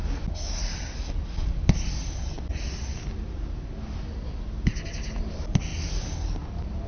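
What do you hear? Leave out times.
Stylus drawing brush strokes on an iPad's glass screen.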